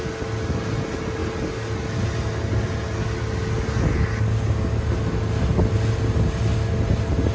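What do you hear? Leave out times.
SeaCraft motorboat running at speed across a light chop: a steady engine drone under hull slap, spray and wind buffeting the microphone.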